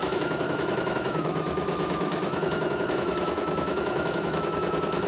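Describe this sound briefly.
A CNY E900 embroidery machine stitching out a design.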